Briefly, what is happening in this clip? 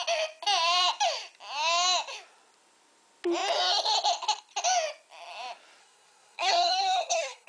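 Baby laughing: peals of high-pitched laughter in three spells.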